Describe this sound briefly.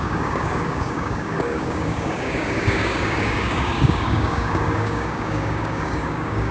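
Street ambience with a motor vehicle passing.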